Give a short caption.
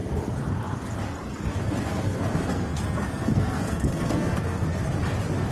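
Freight cars of a CSX train, covered steel-coil cars, rolling past close by: a steady noise of wheels running on the rails.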